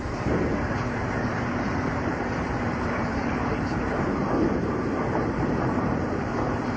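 Steady murmur and background din of a bowling-center crowd while a bowler sets up; a faint steady hum sits under it for a few seconds early on.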